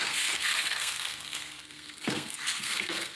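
Bubble wrap and plastic packaging crinkling and rustling as a plastic mesh grille is handled on it, with a louder crackle about two seconds in. A faint steady hum lies underneath.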